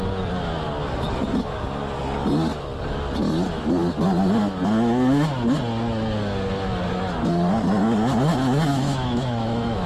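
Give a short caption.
Yamaha YZ125X single-cylinder two-stroke dirt bike engine being revved up and down without a break.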